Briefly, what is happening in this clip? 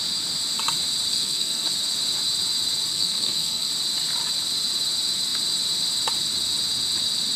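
Steady, high-pitched chirring of an insect chorus.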